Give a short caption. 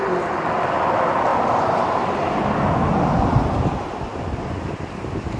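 A road vehicle passing.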